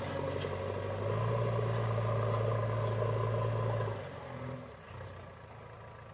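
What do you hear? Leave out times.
Backhoe loader's diesel engine running while the front bucket pushes and levels soil.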